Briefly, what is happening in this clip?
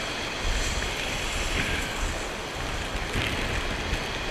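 Heavy surf breaking on a shingle beach, its hiss swelling and fading as waves wash up and drag back over the stones, with wind rumbling on the microphone.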